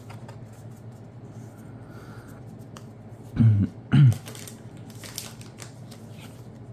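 Pokémon trading cards being handled and stacked on a playmat: soft rustling and faint clicks of card against card. Two brief louder low sounds come close together about three and a half seconds in.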